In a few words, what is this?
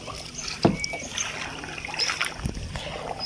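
kayak paddle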